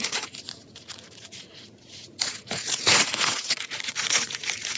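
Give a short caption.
Paper being torn and crinkled by hand, in irregular scratchy strokes with short pauses between them.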